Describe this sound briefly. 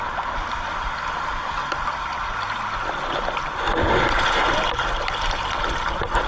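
Kasilof River current running as a steady rush.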